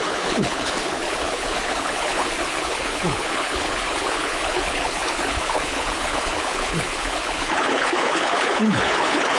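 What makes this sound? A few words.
stream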